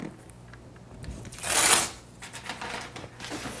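Blue painter's tape being handled and stretched across kraft paper on a wall: faint rustling, with one louder half-second rasp of the tape a little before the middle.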